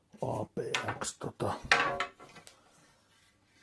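Composite hockey sticks clattering against each other as one is picked up from the pile, a run of knocks in the first half and one sharp knock near the end.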